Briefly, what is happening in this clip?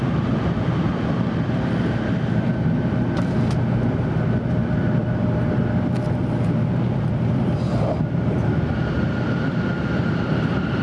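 Steady interior running noise of an N700-series Tokaido Shinkansen passenger car at speed: a constant low rumble of wheels and air. Faint whining tones slowly shift in pitch above it, with a few light clicks.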